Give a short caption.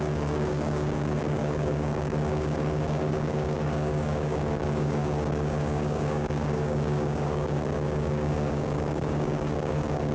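Airboat's engine and air propeller running at a steady cruising speed, a loud, even drone with a strong low hum that holds without change.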